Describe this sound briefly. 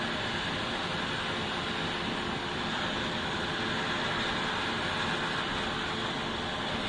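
Landed helicopter's turbine engine running steadily on the ground, a continuous whine.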